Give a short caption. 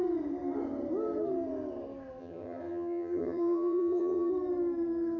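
Wolves howling in chorus: several long, overlapping howls at different pitches, each gliding slowly up and down.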